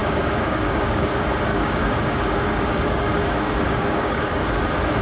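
A fan running steadily: an even low rumble and hiss with a faint steady hum.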